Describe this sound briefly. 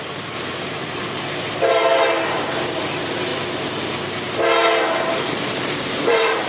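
Double-stack freight train led by GE Dash 9 diesel locomotives approaching and passing at speed, the lead unit sounding its chime horn.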